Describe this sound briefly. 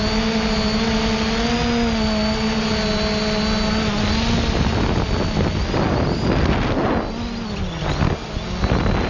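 3DR Iris+ quadcopter's electric motors and propellers humming steadily, with low wind rumble on the microphone.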